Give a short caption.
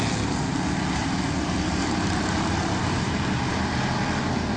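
A field of Street Stock race cars running laps around an oval track, a steady engine drone heard from the grandstand.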